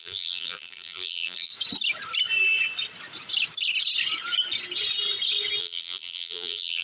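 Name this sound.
budgerigar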